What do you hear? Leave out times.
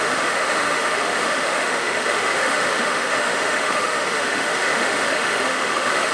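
Steady rushing noise of a jet aircraft in flight.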